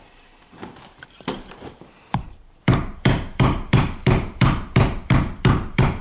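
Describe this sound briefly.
Carving axe chopping into a green-wood spoon blank held upright on a wooden chopping block.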